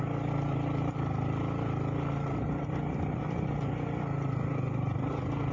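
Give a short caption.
Yamaha MT-15's single-cylinder engine running at steady low revs as the motorcycle rides slowly over a rough, stony dirt track.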